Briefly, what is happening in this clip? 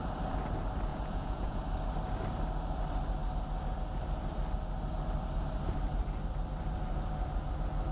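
Two-section 2M62 diesel locomotive passing close by.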